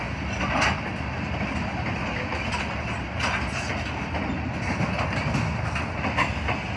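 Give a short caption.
Freight train of covered hopper cars rolling slowly past: a steady rumble with scattered clanks from the wheels and couplers, and thin wheel squeals.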